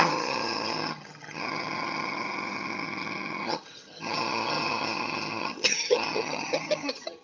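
Dogs, one of them a Rottweiler, growling in a tug-of-war over a towel: long rough play growls broken by two short pauses, with a loud sharp burst of sound just after the start.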